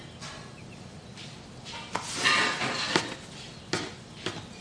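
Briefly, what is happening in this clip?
Small household handling sounds: a tea cup knocked down onto a table.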